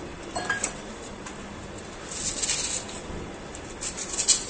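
A knife slicing okra pods lengthwise by hand: faint slicing and scraping noises in short bursts, with a few light clicks.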